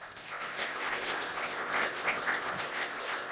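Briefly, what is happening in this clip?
An audience applauding.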